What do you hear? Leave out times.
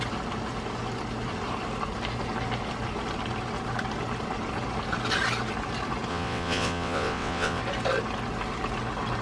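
Pan of ground beef in tomato sauce and stock sizzling steadily on the stove while refried beans are scraped out of a can into it with a utensil. Scattered sharp clicks and taps of the utensil against the can and pan.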